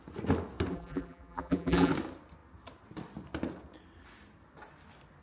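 Footsteps with a few knocks and thuds, the loudest about two seconds in.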